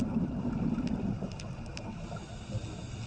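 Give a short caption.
Scuba diver breathing through a regulator underwater.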